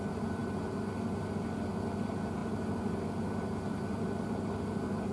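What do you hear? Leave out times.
Blomberg WNF9448 front-loading washing machine in its final high-speed spin, the drum turning at a steady speed with a constant motor whine and hum.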